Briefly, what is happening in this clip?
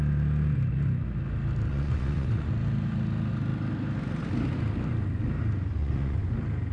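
Small motorcycle's engine running steadily at cruising speed, with road noise.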